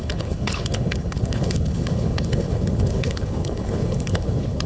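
A fire in a fireplace crackling: scattered, irregular pops and snaps over a low, steady rumble.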